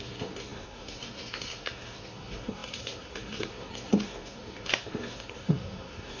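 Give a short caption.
Plastic candy wrappers crinkling and tearing as they are opened, cut with scissors and by hand, in many small irregular crackles and clicks.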